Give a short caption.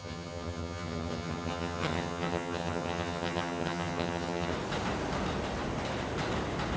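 An R46 subway train runs through the station at speed without stopping, its wheels clattering over the rails.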